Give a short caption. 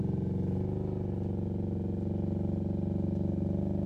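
ATV engine running steadily at low speed while the quad is winched up a steep creek bank.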